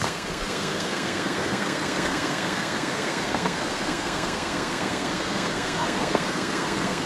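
Small creek cascade spilling into a pool: a steady, even rush of water.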